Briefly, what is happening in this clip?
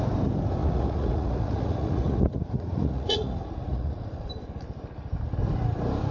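A scooter's engine running as it is ridden, under a steady low rumble.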